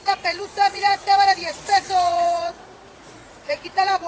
Jardín de San Luis Park, Av. 10 Ote., Centro histórico de Puebla, Puebla, Pue., Mexique - Puebla (Mexique) - 5 de Mayo
Puebla (Mexique)
La rue est saturée d'annonces publicitaires.
ambiance
Puebla, México, 20 September 2019, 10:00